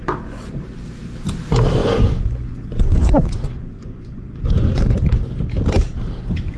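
Handling noise at a meal table: scattered sharp knocks and clinks with a short stretch of rustling about one and a half seconds in. The loudest knocks come about halfway through and near the end.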